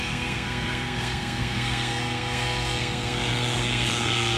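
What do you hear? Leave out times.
Paramotor's engine and propeller running steadily in flight overhead, as one unbroken drone.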